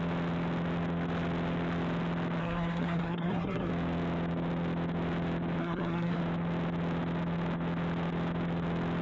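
Piper PA-28 Warrior's four-cylinder Lycoming O-320 engine and propeller running steadily in flight, a loud, even drone at a constant pitch heard from inside the cockpit.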